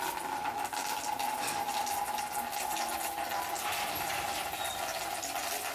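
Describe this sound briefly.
Tap water pouring from a hose into a plastic basin of water, splashing as spring onions are rinsed in the stream.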